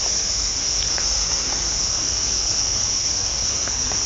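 Crickets chorusing in a steady, unbroken high trill, over a low rumble.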